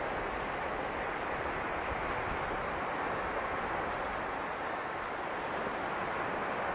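Steady rushing of wind buffeting the microphone, mixed with the wash of sea surf.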